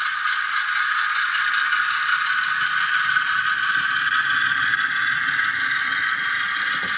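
Model Class 08 diesel shunter fitted with a Howes DCC sound chip, running slowly: the chip's diesel engine sound, steady and thin with almost no bass from the model's small speaker, mixed with a fine mechanical clatter from the model's drive.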